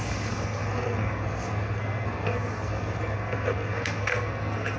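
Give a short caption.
Steady low electrical hum with a constant background hiss.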